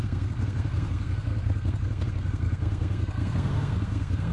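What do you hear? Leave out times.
Side-by-side UTV engine idling with a steady low drone.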